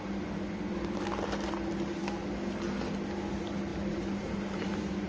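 Steady hum of a convection microwave oven running on preheat, with a few faint light ticks about one and a half seconds in.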